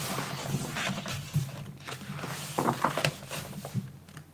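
Paper pages of a soft-cover book being flipped by hand, a rustling, crackling flutter that dies away in the last second or so.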